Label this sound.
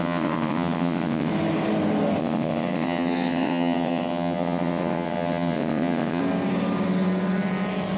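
race cars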